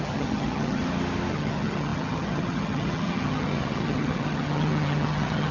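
Steady low engine hum under an even hiss, with a couple of faint clicks just after the start.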